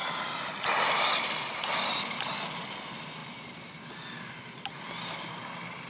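Small electric RC truggy driving off across asphalt: a high motor whine and tyre hiss surge about a second in, then fade as it moves away. A single sharp click comes near the end.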